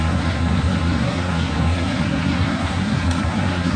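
A steady low mechanical hum, even in level throughout, with a faint tick about three seconds in.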